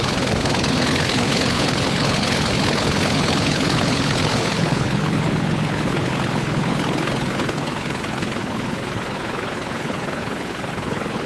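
Steady, loud in-flight noise of a CH-53E Super Stallion's rotors and engines. About halfway through the sound turns duller, as heard from the open cargo ramp of a nearby aircraft.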